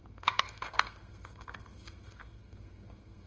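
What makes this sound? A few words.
scissors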